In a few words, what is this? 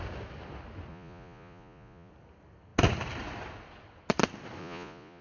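fireworks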